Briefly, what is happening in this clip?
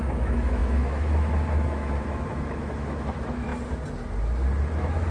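Diesel heavy earthmoving machinery running under load, with a dense rattling clatter over the engine.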